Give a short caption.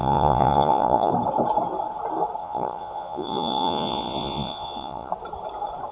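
Scuba diver breathing underwater through a regulator: a short hissing inhale.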